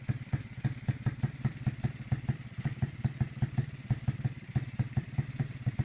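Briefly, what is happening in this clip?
Modified Honda Supra single-cylinder four-stroke engine, fitted with Honda Sonic 150 valves, idling steadily on the stand. It runs with an even, rapid, sharp beat.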